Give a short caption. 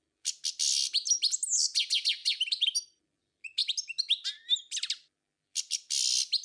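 A small bird singing: bursts of rapid, high-pitched chirps and trills, four or five phrases broken by short pauses.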